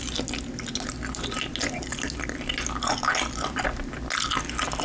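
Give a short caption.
Close-miked chewing of a mouthful of sausage: a dense run of small wet clicks and crunches from the teeth and the snappy casing.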